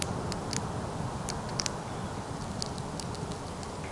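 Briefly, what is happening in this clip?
Chipmunk gnawing a dry cracker.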